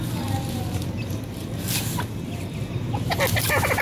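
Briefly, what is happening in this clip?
Grey francolin clucking. A few scattered notes come first.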